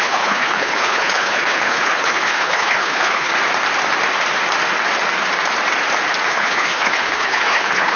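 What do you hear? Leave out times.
Sustained applause from a concert audience, many hands clapping at a steady, even level.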